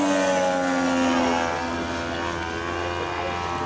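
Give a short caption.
Engine of a radio-controlled scale model biplane flying past overhead.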